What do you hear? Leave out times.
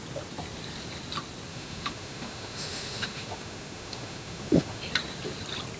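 Spinning reel and rod worked while jigging a metal jig: faint, scattered ticks and clicks.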